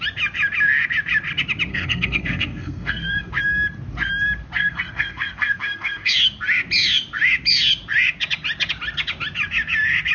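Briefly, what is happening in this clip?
Caged Chinese hwamei singing a long run of fast, varied notes.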